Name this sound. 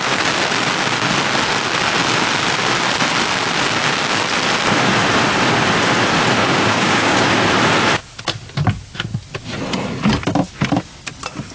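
rain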